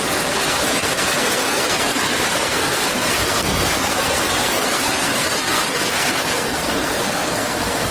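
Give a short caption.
Rushing water of a fast-flowing, muddy stream and waterfall, a steady even wash of noise.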